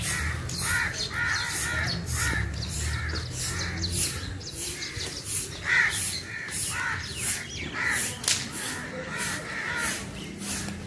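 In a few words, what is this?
treepie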